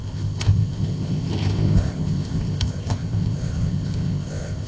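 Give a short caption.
Wind buffeting a handlebar-mounted action camera and the rumble of a bicycle being ridden fast over a rough trail, with a few sharp knocks and rattles from bumps.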